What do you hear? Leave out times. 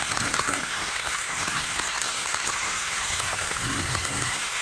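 Chopped tomatoes, bell peppers and red onions sizzling in hot oil in a nonstick frying pan, stirred with a plastic spatula.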